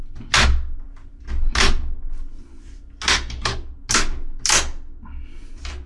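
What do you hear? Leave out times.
Plastic screen bezel of a Lenovo G50-80 laptop being pried off by hand, its retaining clips popping loose in a run of sharp, irregular clicks and snaps, with a faint creak of plastic between them.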